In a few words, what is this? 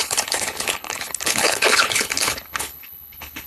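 card wrapper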